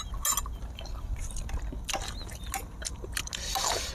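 Close-miked eating sounds: scattered sharp clicks of a spoon against a metal tray and wet mouth smacks while chewing.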